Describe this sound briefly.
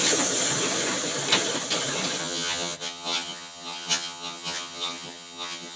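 Old Ruston Hornsby stationary engine running with belts driving a grain mill: sharp irregular clicks and knocks over a steady hiss.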